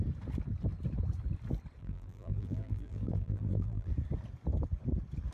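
Wind buffeting the microphone in uneven gusts, a low rumble that rises and falls.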